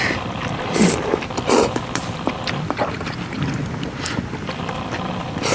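Udon noodles being slurped and chewed: a few short slurps in the first two seconds, then quieter chewing with small scattered clicks.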